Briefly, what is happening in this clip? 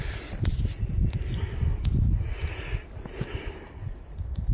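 Uneven low rumbling with a few sharp knocks from a handheld camera being carried and moved: footsteps and handling noise on the microphone.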